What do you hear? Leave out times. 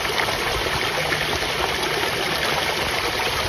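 Spring water falling from a rock ledge and splashing into a shallow pool, a steady trickling and splashing.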